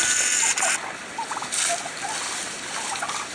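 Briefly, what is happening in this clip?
Wild turkeys calling softly with many short, scattered notes while foraging.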